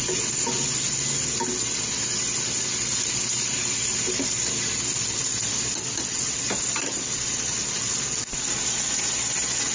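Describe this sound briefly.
Chicken pieces with garlic and onion sizzling steadily in hot oil in a pot as they are sautéed to brown lightly, stirred with a plastic spoon that scrapes the pot a few times.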